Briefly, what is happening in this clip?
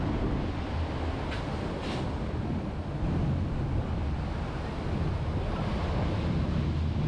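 Steady rush of churning water around a river rapids raft, over a low rumble of wind on the microphone.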